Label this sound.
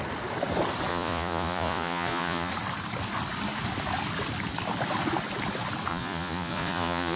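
water splashing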